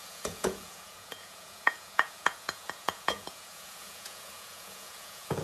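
Ground beef frying with a light sizzle in a steel pan. About a dozen quick, ringing clinks of cookware knocking against the pan come between half a second and three and a half seconds in, as the spices are added, and a short scrape follows near the end.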